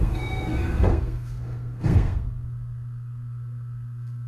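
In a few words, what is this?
train door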